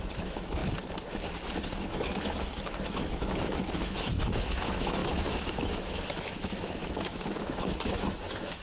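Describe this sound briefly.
Mountain bike riding fast down a rough dirt and rock trail: tyres rumbling over the ground and the bike rattling, with a dense run of knocks from bumps.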